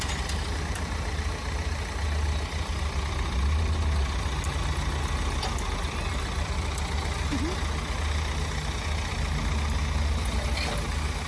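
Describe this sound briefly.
Ford farm tractor's engine running steadily as it pulls a row-crop planter through a tilled field.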